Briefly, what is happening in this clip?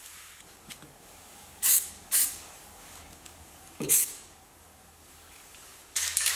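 Aerosol can spraying rust-protection coating in many short hissing bursts.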